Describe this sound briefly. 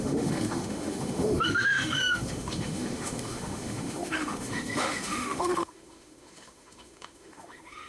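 Water splashing and dripping while the ink-soaked foam pad from an Epson L3110 printer's waste ink tank is rinsed and squeezed by hand, with two short high squeaks along the way.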